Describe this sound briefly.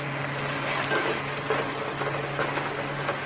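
Shrimp and garlic sizzling in hot oil in a pot, stirred with a slotted spatula that scrapes and taps against the pot.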